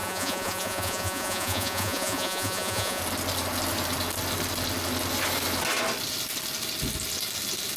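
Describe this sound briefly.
Oil heating in a frying pan, sizzling steadily as water droplets in it bubble and fry off.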